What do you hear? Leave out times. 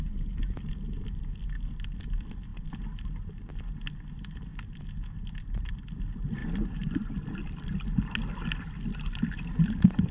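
Underwater sound from a camera on a reef.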